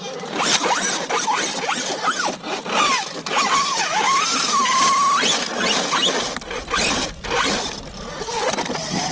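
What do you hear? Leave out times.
Losi DBXL-E electric buggy's brushless motor and drivetrain whining in quick bursts, the pitch rising and falling as the throttle is worked while it climbs dirt banks.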